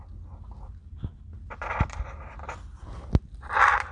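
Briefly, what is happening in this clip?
Black permanent marker scratching on paper on a clipboard as sprinkles are drawn.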